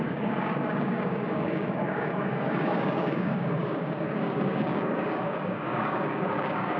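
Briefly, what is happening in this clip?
Loud, continuous jet noise from fighters in flight. First a MiG-29 climbs away on both afterburners.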